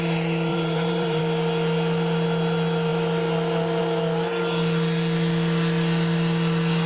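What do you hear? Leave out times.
Electric random orbital sander running steadily on a solid-wood guitar body and neck, a constant motor hum that wavers slightly a few times as the pressure on the pad changes.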